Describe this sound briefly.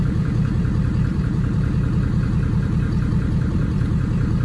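Ford Super Duty's Power Stroke diesel engine idling steadily, with an even, regular clatter.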